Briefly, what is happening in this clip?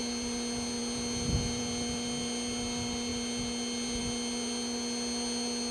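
Small electric motor running with a steady hum.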